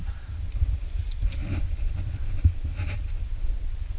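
Low rumble of wind and movement on a head-mounted camera's microphone as a climber pulls onto the rock, with a couple of short breathy sounds, one about midway and one near three seconds in.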